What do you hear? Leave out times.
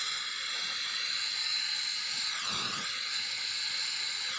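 Gas welding torch flame hissing steadily as it heats a broken aluminium motorcycle footrest bracket for welding, the hiss wavering up and down in tone now and then.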